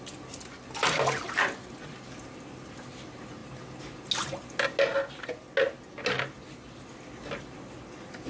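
Water poured from a small plastic dipper over a wet kitten, splashing onto it and into a concrete sink. It comes in short splashes about a second in and again several times between about four and six seconds in.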